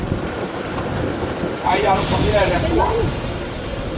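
Steady low rumble of a heavy vehicle's engine, with a short burst of hiss about two seconds in. A voice is heard briefly in the middle.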